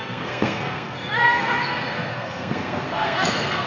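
Futsal ball kicked and bouncing on a gym's hardwood court, with a sharp kick about half a second in, and players' voices calling out in the echoing hall.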